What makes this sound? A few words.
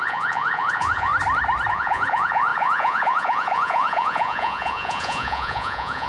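siren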